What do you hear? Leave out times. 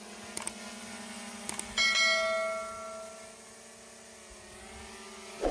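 Small quadcopter drone hovering with a steady propeller hum.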